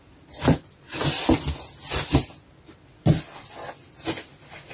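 Rustling and handling noises of clothes and packing being moved about, with a few light knocks; the sharpest knocks come just under a second in and about three seconds in.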